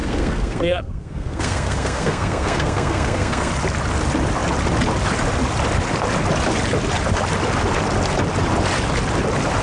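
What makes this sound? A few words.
wind noise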